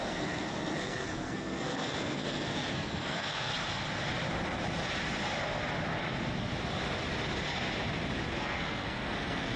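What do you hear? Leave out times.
Boeing 757-200F freighter's twin turbofan jet engines roaring through the landing, with a high whine that falls in pitch as it comes in to touch down. After touchdown the roar grows louder and pulses unevenly as the jet rolls out on the runway.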